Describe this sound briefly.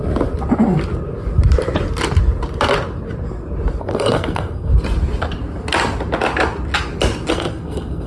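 Irregular light clicks and taps, a dozen or so scattered unevenly.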